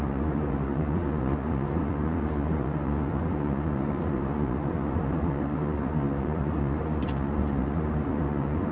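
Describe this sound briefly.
Steady cabin drone of an Airbus A320 in flight, a mix of engine and airflow noise, with a few faint clicks.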